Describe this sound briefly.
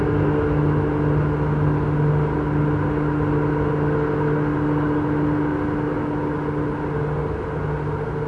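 Steady mechanical hum made of a few low steady tones over a rushing haze, slowly getting quieter.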